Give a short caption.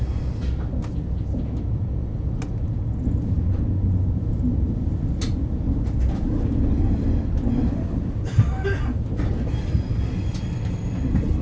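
KTX high-speed train running, heard from inside the passenger cabin as a steady low rumble, with a few sharp clicks.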